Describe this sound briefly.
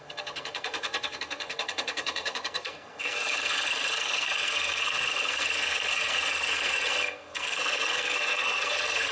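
Bowl gouge cutting the inside of a wooden bowl spinning on a lathe: a loud, hissing scrape of wood peeling away in long shavings.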